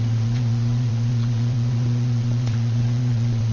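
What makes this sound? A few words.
book pages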